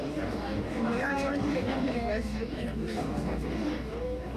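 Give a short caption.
Many people talking at once as they greet one another: overlapping conversational chatter in a large room, with a steady low hum underneath.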